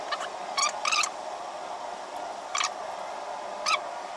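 Vinyl registration decal being peeled slowly off its backing paper, with four short sounds of the sheet coming away: two close together about a second in, and two more near the end.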